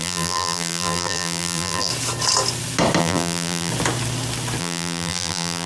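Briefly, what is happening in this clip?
Fried chicken wings and sautéed onion and peppers being stirred and tossed in a stainless steel wok over a light sizzle, with frequent clicks and scrapes of a utensil against the metal pan.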